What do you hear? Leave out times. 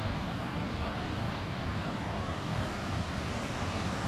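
Rushing of a rocky creek cascading over boulders.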